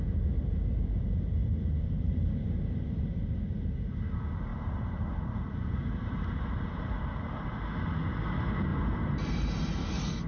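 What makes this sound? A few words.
ambient drone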